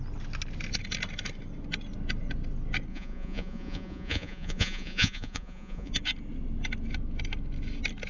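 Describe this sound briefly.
Small metal sailboat rigging hardware, a shackle and ring, clinking and jingling as it is handled.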